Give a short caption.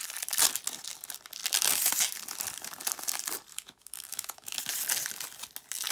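Foil trading-card pack crinkling and tearing as hands rip the wrapper open and pull it apart.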